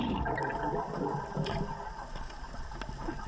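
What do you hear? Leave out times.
Scuba diver breathing through a regulator underwater.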